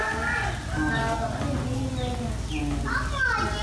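Children's voices chattering in the background, unclear and off-microphone, over a low steady hum.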